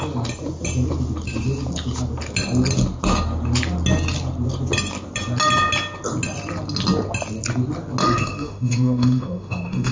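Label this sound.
fork on plate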